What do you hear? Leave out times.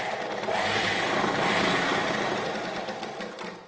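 Sewing machine stitching a seam: a few light clicks as it starts.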